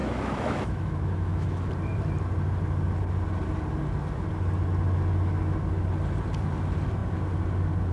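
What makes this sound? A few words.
boat engine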